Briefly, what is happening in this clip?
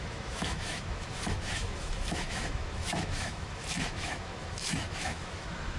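Fresh parsley being chopped with a hammered-steel cleaver-style knife on a wooden cutting board.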